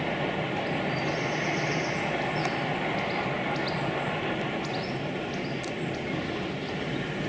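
Distant train running along the line, a steady hiss and rumble, with faint high chirps over it.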